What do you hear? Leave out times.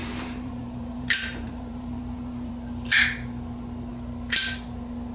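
Zippo Classic Street Chrome lighter's hinged lid being flipped open and snapped shut over and over: about thirteen sharp metallic clicks, each with a brief ring.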